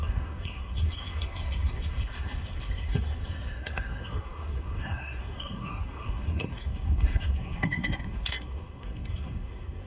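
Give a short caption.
Chimes ringing, with many overlapping tones that start and fade at different times over a steady low rumble.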